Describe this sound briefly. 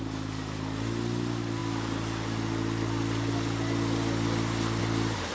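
Parsun SeaKing 15 outboard motor running under way on an inflatable boat.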